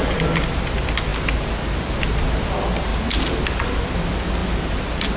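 Scattered, irregular clicks of computer keys and mouse buttons as a rotation angle is entered, over a steady low hum.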